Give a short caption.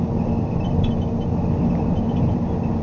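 MAZ truck crane's diesel engine running steadily under way, a low even drone.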